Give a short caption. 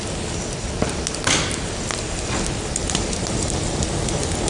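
Wood fire crackling in an open fire pit: scattered sharp pops and snaps over a steady low rumble.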